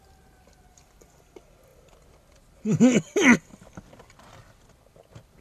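A man chewing a mouthful of fried hot chicken, with faint wet mouth clicks. About three seconds in come two short hummed vocal sounds in a row, each rising then falling in pitch.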